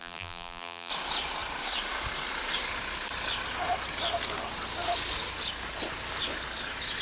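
Outdoor garden ambience: faint, scattered bird chirps and a few short distant calls over a steady low rumble, with one soft thump just after the start.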